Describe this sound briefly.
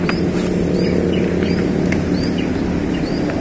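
Outdoor bird and insect ambience.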